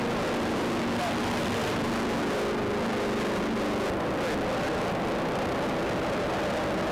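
Piston engine of a propeller-driven warbird running, very loud and overloading the recording.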